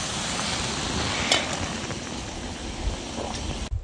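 Canister camp stove burner hissing steadily under a pot of scrambled eggs frying, with a light knock about one and a half seconds in. The sound cuts off abruptly just before the end.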